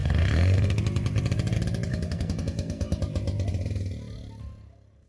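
Vintage lightweight motorcycle's small single-cylinder engine running with a rapid buzz as the bike pulls away, fading as it rides off.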